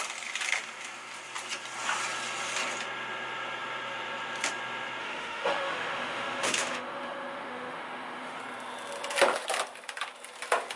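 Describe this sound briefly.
Homemade threaded-cone wood splitter driven by an electric motor: the motor hums steadily while the spinning cone bores into the logs, with repeated cracking and splintering as the wood splits.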